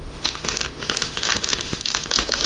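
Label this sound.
card pack wrapper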